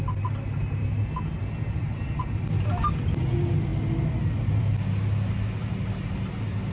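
John Deere 8235R tractor's diesel engine running at a steady drone, heard from inside the closed cab as a continuous low hum.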